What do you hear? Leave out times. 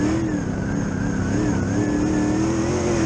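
Two-seat Warrior dirt late model race car's engine heard from inside the cockpit as it laps a dirt track, the revs rising and falling again and again.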